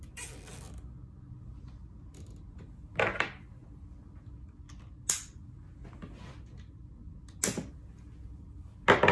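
Nylon cable ties zipping through their ratchets as they are pulled tight around a fibre-optic cable loop, and side cutters snipping off the tie tails. A short rasp comes first, then four separate sharp snaps, the loudest near the end.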